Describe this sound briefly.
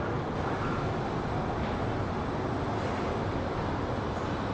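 Cobra's Curse spinning roller coaster car rolling along its track, a steady rumble heard from on board.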